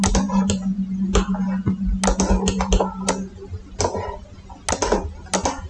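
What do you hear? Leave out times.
Irregular clicking and tapping of a computer keyboard and mouse, uneven single clicks and short runs of taps.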